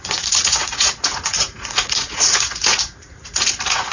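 A small press-on nail box being picked at and worked open by hand, its packaging crinkling and crackling in quick, irregular scratches, with a short pause about three seconds in.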